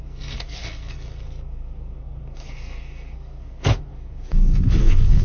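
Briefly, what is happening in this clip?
Nissan Kicks cabin.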